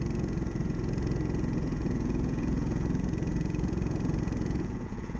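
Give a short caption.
Mini bike's small engine running steadily under load as the bike climbs a hill.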